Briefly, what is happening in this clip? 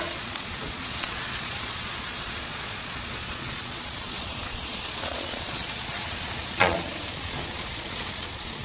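Venison burger patties sizzling steadily on a Blackstone flat-top griddle. A metal spatula scrapes and taps on the steel cooking surface every so often, in sharp clicks.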